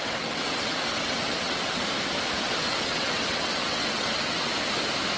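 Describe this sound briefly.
Waterfall pouring with a dense, steady rush of water.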